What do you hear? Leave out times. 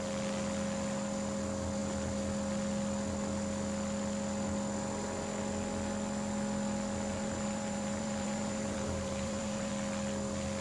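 Align T-Rex 500 RC helicopter heard from its onboard camera in fast forward flight: a steady motor and drivetrain whine over rotor hum and wind rush, holding an even pitch.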